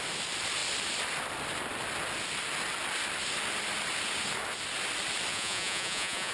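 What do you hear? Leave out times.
Steady loud rush of wind noise on the microphone of a GoPro carried by a Skywalker X5 flying wing in flight.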